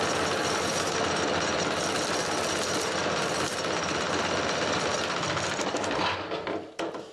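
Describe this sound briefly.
A strip of abrasive sanding belt held against a wooden workpiece spinning off-center on a wood lathe: a loud rasping with a fast rattle.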